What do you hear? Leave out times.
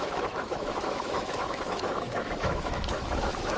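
Many fish thrashing and splashing in shallow muddy water, a constant crackling, churning splash.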